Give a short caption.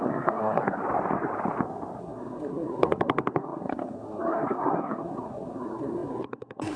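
AH-1Z Viper attack helicopter in flight, its rotor and turbine engines running steadily.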